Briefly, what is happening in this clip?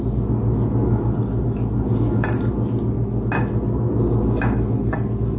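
Hands rubbing seasoning into raw cod fillets in a glass baking dish: soft handling noise with four light clicks, over a steady low hum.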